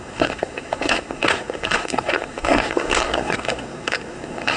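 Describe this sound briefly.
Upholstery staples being prised out of a dirt bike seat's plastic base with a flat-bladed tool, each staple popping free with a sharp click or snap.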